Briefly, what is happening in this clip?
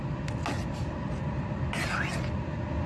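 A metal spoon clinking against a steel pot while stirring thick pudding.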